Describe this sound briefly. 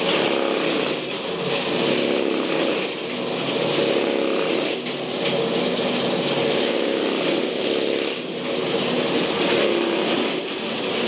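A motor-driven cutting machine running steadily.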